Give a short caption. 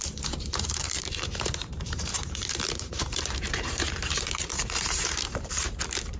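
Paper die cuts and their packaging rustling and crinkling as they are handled and sorted, with scattered small clicks and taps.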